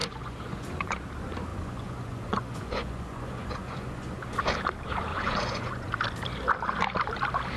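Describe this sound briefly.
Small boat engine running steadily, with frequent knocks and splashes over it.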